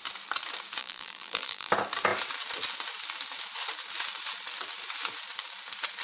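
Chopped vegetables and chicken sizzling in a frying pan as peas are tipped in and stir-fried with a wooden spatula, the spatula making scraping clicks against the pan. The sizzle drops away near the end.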